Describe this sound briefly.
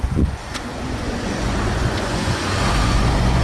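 Street traffic.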